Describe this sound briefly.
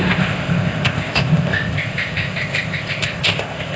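Long-handled ratchet socket wrench clicking in a quick even run and clinking sharply against metal as engine mount bolts are tightened, over a steady low hum.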